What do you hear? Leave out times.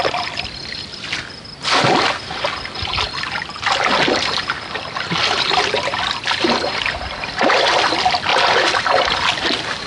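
Water sloshing, splashing and trickling as a round fishing sieve is dipped into a shallow stream and lifted out, draining through its mesh, with feet wading in the water.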